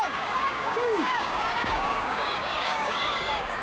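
Large stadium wrestling crowd shouting and yelling, with many voices overlapping and a few loud individual yells rising above the din.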